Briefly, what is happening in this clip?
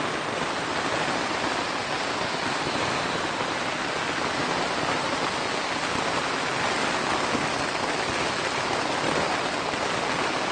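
Chinese firecrackers going off in a dense, continuous crackle, so fast that the bangs merge into one steady rattle.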